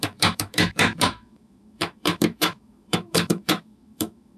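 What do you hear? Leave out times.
Small neodymium magnetic balls clicking and snapping together as strings and clusters of them are laid and pressed onto a flat panel of magnet balls.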